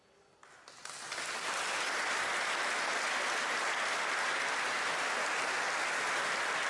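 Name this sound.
audience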